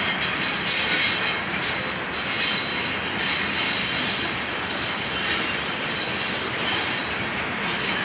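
Freight train cars rolling past on the rails: a steady, continuous rolling noise with a faint high squeal from the wheels.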